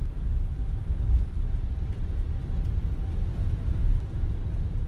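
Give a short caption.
Boeing 777F take-off roll heard from the flight deck: twin GE90 engines at take-off thrust and the wheels on the runway give a heavy, steady low rumble, with a faint steady whine over it.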